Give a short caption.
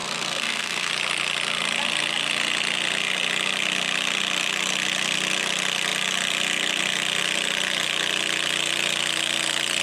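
John Deere 317 garden tractor engine running under a full pull load as it drags a stoneboat weight sled.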